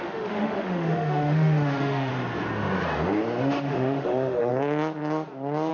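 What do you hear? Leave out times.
Rally cars, among them a Renault Clio and a Hyundai i20 WRC, driven hard through hairpins. Their engines rev up and drop off again and again through the corners and gear changes, with some tyre squeal.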